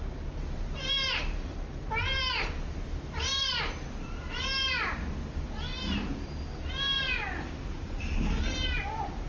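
Two-month-old kitten meowing over and over: about seven short, high calls roughly a second apart, each rising and then falling in pitch.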